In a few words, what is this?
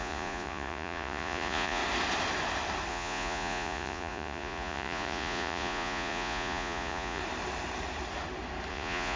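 waves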